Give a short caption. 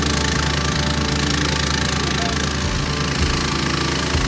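A small engine runs steadily with a pulsing low rumble under the hiss of a fire hose spraying water onto smouldering brush.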